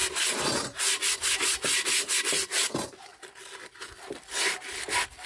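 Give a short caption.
Sandpaper rubbed by hand against the rusty inside of an old cast-iron pot, quick back-and-forth scraping strokes in several bouts with short pauses between them: rust being sanded off the pot before it is seasoned.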